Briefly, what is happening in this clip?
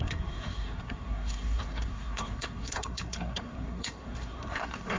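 Steel open-ended spanners clinking and scraping against a rear brake caliper as its guide-pin bolts are loosened.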